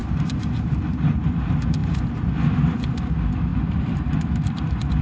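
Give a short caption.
Dwarf hamster nibbling a cabbage leaf: quick, irregular tiny crunching clicks over a steady low rumble.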